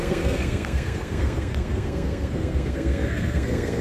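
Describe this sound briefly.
City street traffic of cars and motorcycles passing, a continuous engine rumble.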